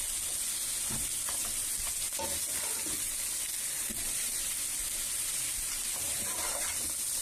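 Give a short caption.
Sliced potatoes and onions sizzling in oil in a frying pan, with a spatula scraping and tapping in the pan now and then as they are stirred.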